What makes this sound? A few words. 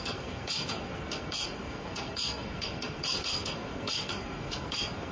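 ticking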